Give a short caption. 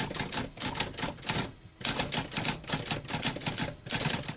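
Typewriter typing rapidly.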